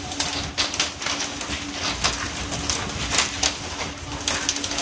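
Pole-and-line tuna fishing from a boat's rail: water hissing and splashing along the hull, with irregular sharp slaps and knocks as fish are jerked from the water and hit the deck, over a steady low hum from the boat.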